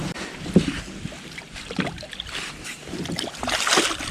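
Choppy water lapping at a small boat with wind on the microphone, a sharp knock a little under a second in. Near the end a hooked fish thrashes and splashes at the surface beside the boat.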